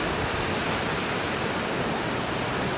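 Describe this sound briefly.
Steady rushing noise of surf breaking and washing toward the shore.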